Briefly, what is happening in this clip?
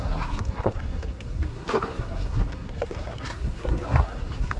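Kayak on the water: irregular splashing from paddle strokes and water sloshing against the hull, over a steady low rumble.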